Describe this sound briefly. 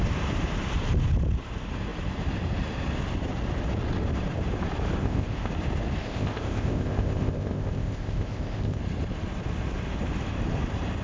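Strong, gusty wind buffeting the microphone.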